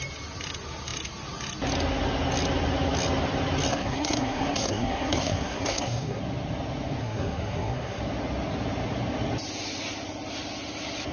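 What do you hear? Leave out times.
Metal hand tools clicking and clinking on a diesel engine being assembled, a run of sharp clicks, over a steady mechanical hum.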